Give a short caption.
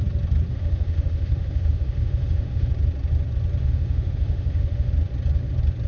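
Farm tractor engine running steadily with a low rumble as it drives up onto a trailer's ramps.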